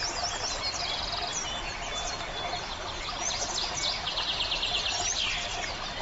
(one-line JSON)
{"title": "Dlouhý Důl, Krásná Lípa, Czechia - Ptáci a potok", "date": "2020-05-10 07:21:00", "description": "Ptačí sněm snímaný u potoka.. nahráno na ZOOM H6", "latitude": "50.92", "longitude": "14.47", "altitude": "373", "timezone": "Europe/Prague"}